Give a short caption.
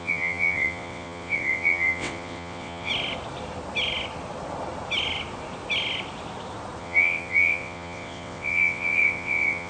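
Northern mockingbird singing: short chirped and whistled phrases, each repeated several times in quick succession before it switches to a different one.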